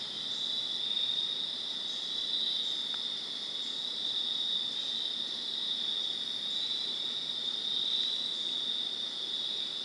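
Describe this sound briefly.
Evening chorus of crickets and other insects trilling steadily in a high, even pitch, with a fainter, higher chirp repeating regularly over it.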